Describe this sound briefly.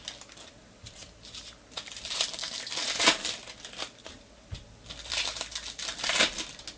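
Baseball card packs being opened and cards handled.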